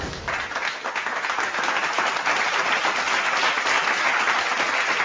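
Applause from many people clapping: a dense, steady patter that starts suddenly and begins to fade near the end.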